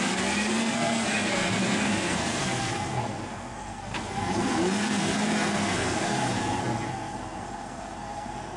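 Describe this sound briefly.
Toyota Tacoma pickup's engine revving up and down in two spells as it pushes through deep mud ruts, with a steady hiss beneath.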